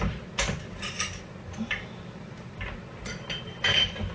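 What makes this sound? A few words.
glass jar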